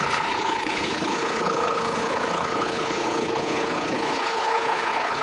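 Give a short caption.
Steady machinery noise on a construction stage.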